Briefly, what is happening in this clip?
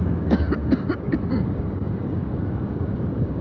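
Steady engine hum and road noise inside a car cruising on an expressway.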